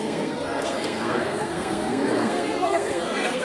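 Indistinct chatter of many spectators' voices in a large hall, at a steady moderate level, with a few faint sharp clicks.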